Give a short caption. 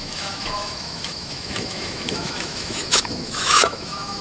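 Steady high-pitched insect trilling, like crickets, with a few sharp knocks.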